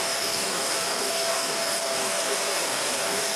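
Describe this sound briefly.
A shop vacuum starts up and runs steadily.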